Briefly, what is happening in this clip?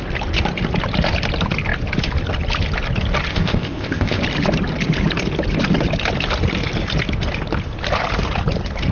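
Small waves lapping and sloshing against a kayak's hull, with irregular little splashes and trickles.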